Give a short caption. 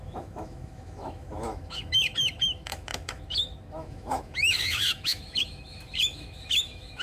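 Javan myna (jalak kebo) singing: a fast, varied run of whistles, chattering and sharp clicks.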